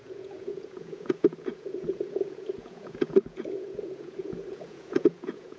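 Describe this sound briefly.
Muffled underwater sound: a steady low hum with irregular sharp clicks and knocks scattered through it.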